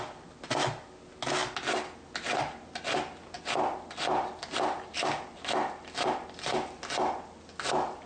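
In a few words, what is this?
kitchen knife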